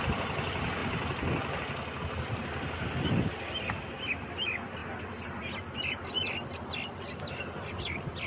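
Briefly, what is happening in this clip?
Wind rushing over the microphone outdoors.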